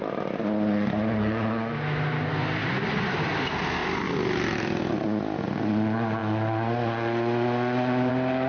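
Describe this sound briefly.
Toyota GR Yaris Rally2's turbocharged 1.6-litre three-cylinder engine revving hard as the rally car accelerates and brakes through corners on a gravel road. Its pitch climbs and drops sharply again and again with gear changes and lifts, over the hiss of gravel thrown up by the tyres.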